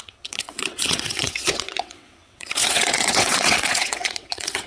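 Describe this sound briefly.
Clear plastic film over a jar crinkling as it is handled. The rustling comes in repeated bouts.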